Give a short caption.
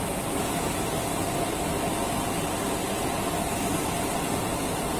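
Automatic facial-tissue production and packing machinery running.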